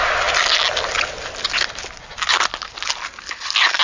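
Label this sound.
crackling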